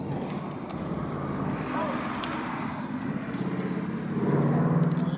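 A car engine on the street as a vehicle drives past, a steady low hum that swells to its loudest about four and a half seconds in, with faint voices of people talking.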